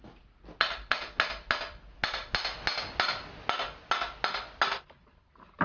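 A small hammer striking a steel blower housing in a rapid run of sharp, ringing metallic blows, about four a second, for some four seconds, then one more blow after a short pause.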